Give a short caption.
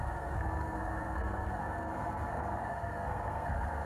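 21-foot HCM jet boat under way on a river: a steady engine rumble with the rush of water along the hull.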